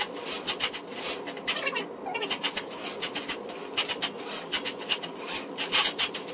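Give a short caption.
Rental drum-type sewer snake machine with an 18-inch drum running, its steel cable being pulled back out of the sewer line. The cable makes a dense, rapid clatter of clicks and scraping over the machine's steady motor hum.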